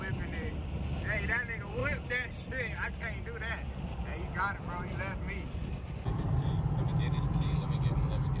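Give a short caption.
Car engines and road noise at highway speed, heard from inside a car.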